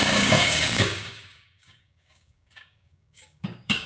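Makita cordless impact driver driving a screw into a clothesline spreader-bar joiner. It runs for about a second and winds down, followed by a few faint clicks near the end.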